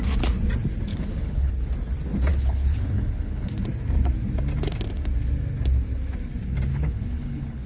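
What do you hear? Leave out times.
Low, steady engine and drivetrain rumble of an off-road vehicle crawling along a rough dirt track, with scattered knocks and rattles from the bumps.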